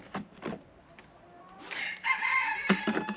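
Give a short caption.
Young roosters crowing.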